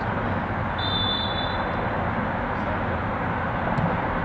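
A single high, steady whistle blast about a second in, lasting about a second, typical of a referee's whistle at a soccer match, over steady outdoor noise with low rumble.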